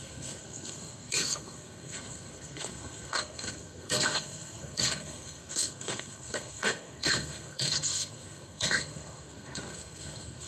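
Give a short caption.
Spatula stirring glass noodles and vegetables in a metal wok, with irregular scrapes and knocks against the pan, a few of them ringing briefly, over a faint sizzle.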